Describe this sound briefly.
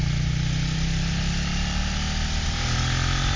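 KTM 790 Duke's LC8c parallel-twin engine running through its stock exhaust, heard onboard while riding: a steady engine note that drifts up and down with the throttle.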